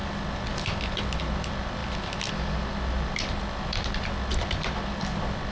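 Typing on a computer keyboard: a dozen or so keystrokes in short, irregular runs over a low, steady hum.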